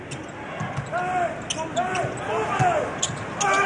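Live basketball game sound: a basketball bouncing on the hardwood court, with players shouting, over arena background noise.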